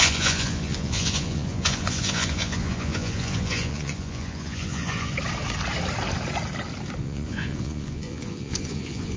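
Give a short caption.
Hands working in water inside a clay pot: soft pouring, trickling and sloshing.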